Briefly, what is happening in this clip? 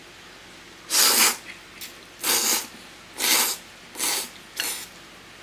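A person slurping thick ramen noodles.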